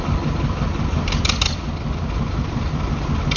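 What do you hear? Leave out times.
Small narrow-gauge diesel locomotive engine idling with a steady low, uneven rumble.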